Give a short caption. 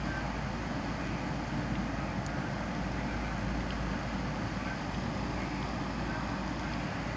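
Hurricane wind of about 40 to 45 mph and heavy rain, a steady loud rushing noise that does not let up, with a deep low rumble.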